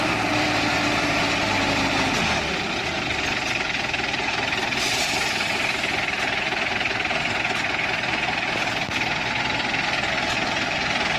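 Turbo diesel engine of a loaded truck working in deep mud, running steadily and loud, then dropping back about two seconds in to a quieter, less even running sound.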